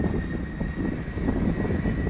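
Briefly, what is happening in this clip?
Jet airliner engines.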